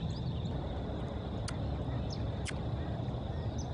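Outdoor background: a steady low rumble with faint bird chirps, broken by two short sharp clicks about a second apart.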